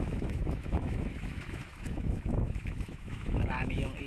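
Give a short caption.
Wind buffeting the microphone on a small open fishing boat: a heavy, uneven rumble throughout.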